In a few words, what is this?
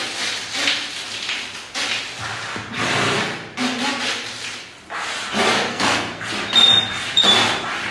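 water gun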